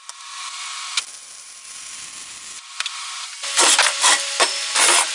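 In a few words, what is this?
welder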